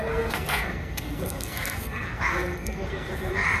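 A few short, harsh, caw-like bird calls, faint, over a steady low background rumble.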